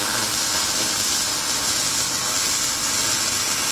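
Lincoln wire-feed (MIG) welder laying a continuous bead on a steel driveshaft-loop part: a steady crackling sizzle from the arc that cuts off right at the end.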